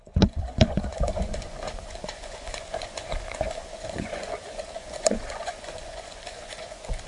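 Camera housing knocking against rock a few times near the start, then a faint steady hum with scattered light ticks and clicks.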